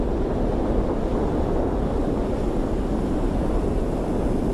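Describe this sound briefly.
Steady wind noise buffeting the microphone of a camera on a moving bicycle, a loud, low rushing sound.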